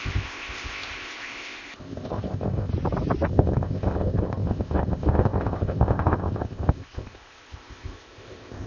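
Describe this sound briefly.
Hurricane wind buffeting the microphone in heavy, rumbling gusts.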